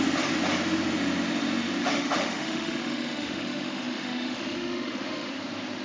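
Class 185 diesel multiple unit running as it moves away down the line: a steady engine drone with a thin high whine, both slowly fading. A couple of sharp wheel clicks about two seconds in.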